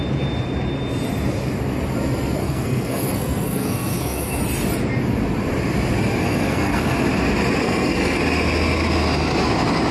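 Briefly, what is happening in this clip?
New Flyer C40LF CNG transit bus pulling away and driving past, its engine running with a low hum that grows louder as it goes by, among the noise of other traffic.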